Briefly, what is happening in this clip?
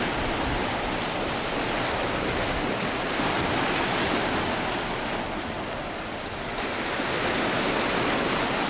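Small waves breaking and washing up a sand beach, a steady rush of surf that slowly swells and eases, with wind buffeting the microphone.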